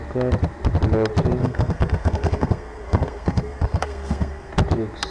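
Typing on a computer keyboard: a quick, irregular run of keystroke clicks over a low steady hum, with a wavering tone in the background.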